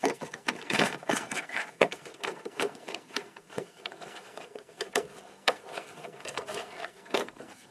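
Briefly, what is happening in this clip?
Hands handling an e-reader's cardboard box, inner tray and plastic wrap.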